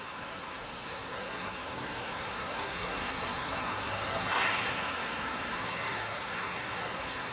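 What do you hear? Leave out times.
A road vehicle passing.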